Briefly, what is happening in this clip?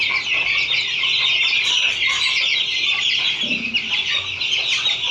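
A flock of 32-day-old Australorp chicks peeping continuously, many high-pitched calls overlapping.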